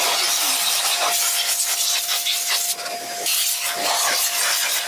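Handheld electric air duster blowing dust out of a desktop PC case: a steady rushing hiss of air with a faint, even motor whine underneath.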